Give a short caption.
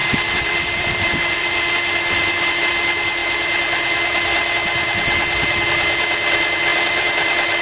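Cordless drill running at a steady speed, its bit grinding into a glass bottle that is kept wet by a trickle of water, with a steady high whine.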